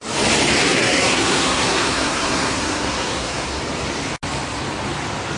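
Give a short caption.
Street traffic noise: a steady hiss of tyres on wet asphalt.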